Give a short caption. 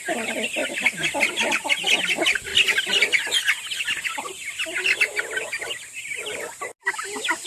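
A flock of chickens clucking and calling, many short overlapping calls.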